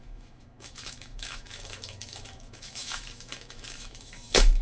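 Wrapper of a Select AFL Certified trading card pack being torn open and crinkled by hand, a scratchy run of crackling, with one sharp, louder snap near the end.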